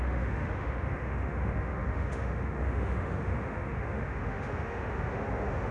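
Steady outdoor rumble and hiss of wind on the microphone mixed with distant road traffic.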